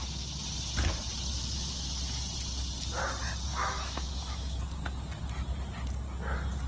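A dog barking in short groups of two or three, with a single sharp knock about a second in as the door shuts, over a steady low outdoor rumble.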